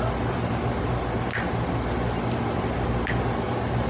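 Finger snaps: two sharp snaps about two seconds apart, over a faint steady room hum.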